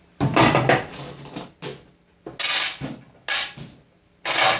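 Hard plastic engine covers from a mower engine being lifted off, set down and slid on a workbench: a series of four or five short clatters and scrapes, the loudest about halfway through.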